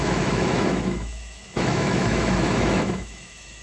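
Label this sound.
propane burner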